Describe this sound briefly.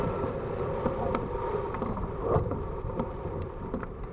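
Steady rush of airflow over the microphone of a camera mounted on a hang glider in flight.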